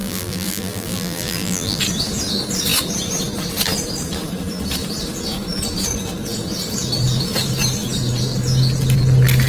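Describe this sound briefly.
Fingers handling and pressing together the pieces of a cardboard 3D-puzzle train engine: scattered small clicks and taps over soft rustling.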